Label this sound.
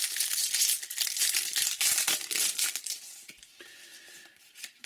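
foil wrapper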